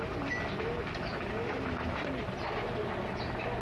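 A bird calling faintly and repeatedly in short low notes that bend in pitch, over a low steady hum.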